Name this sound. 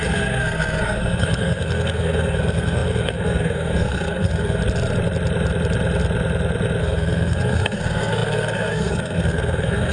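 motorcycle engine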